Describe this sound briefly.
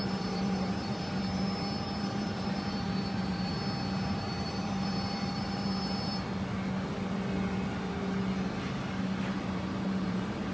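Woodmaster 5-axis CNC router running.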